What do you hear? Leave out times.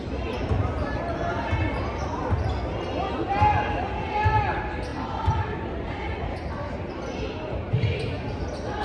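Basketball game play in a large gym: a basketball bouncing on the hardwood court again and again, with spectators' voices talking around it, all echoing in the hall.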